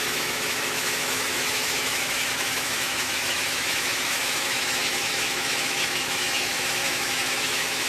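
Shipboard machinery running with a steady hum, over the continuous rushing hiss of a stream of small fish and water pouring from a fish pump outlet into a heaped hold.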